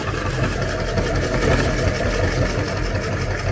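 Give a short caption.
Belt-driven electric meat grinder running steadily with a low hum as it grinds hard cookies into crumbs.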